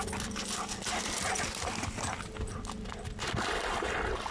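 Footsteps crunching and scuffing over stony, scrubby ground, with twigs and dry brush rustling; a louder burst of rustling and crunching comes about three and a half seconds in.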